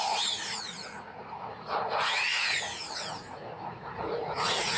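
Electric hand drill run in three short bursts, working into a carved wooden clock frame. Each burst has a motor whine that spins up and winds down over the hiss of the bit in the wood.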